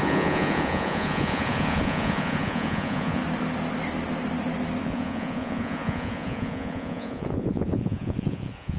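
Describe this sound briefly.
A diesel multiple unit's engines.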